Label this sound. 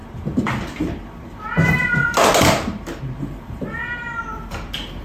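kitten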